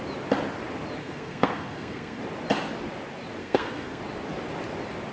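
Steady rush of river water with short, sharp taps or plops about once a second, six in all.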